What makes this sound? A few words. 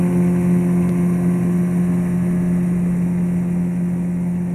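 boat engine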